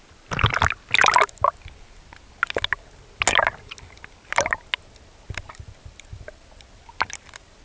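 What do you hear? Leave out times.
Underwater sound through a GoPro's waterproof housing.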